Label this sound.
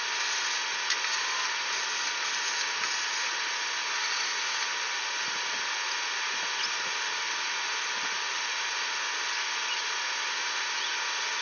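MIG welder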